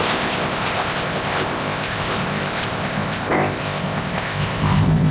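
Fast-flowing muddy floodwater rushing through a street, a steady wash of water noise, perhaps with rain falling. Under it runs a low steady hum that grows louder about four and a half seconds in.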